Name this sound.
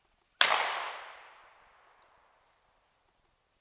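shotgun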